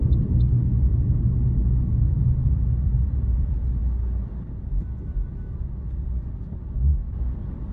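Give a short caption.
Low engine and road rumble of a car at motorway speed, heard from inside the cabin.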